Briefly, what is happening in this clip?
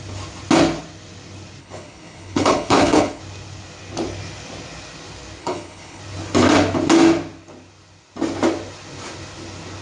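Lumps of jaggery dropped one after another into a non-stick kadai holding a little water, each landing with a knock against the pan.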